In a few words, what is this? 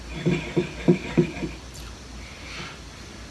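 human breath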